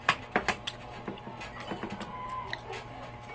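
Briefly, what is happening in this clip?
Scattered sharp clicks and taps of people eating: spoon and fork touching plates, with mouth smacks, over a steady low hum.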